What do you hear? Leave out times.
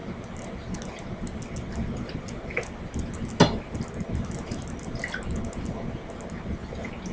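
Wet, sticky sounds and small clicks of gloved hands pulling fat and skin off a raw chicken.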